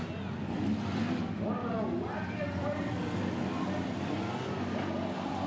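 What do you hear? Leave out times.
Engines of several demolition-derby minivans running and revving up and down together, with the pitch rising and falling as the drivers throttle on and off.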